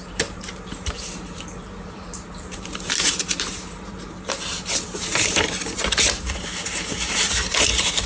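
Paper banknotes handled and counted by hand: a few faint flicks at first, then several crisp rustles and snaps of bills from about three seconds in.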